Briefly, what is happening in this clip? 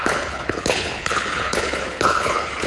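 Pickleball being played in a large indoor hall: paddles strike a plastic ball and the ball bounces on the court, giving sharp hits at irregular intervals throughout, with people's voices talking over them.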